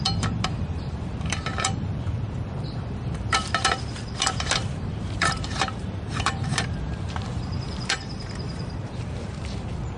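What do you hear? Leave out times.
Irregular clicks and knocks from a toy roll-off garbage truck's container being tipped by hand, with paper trash sliding out.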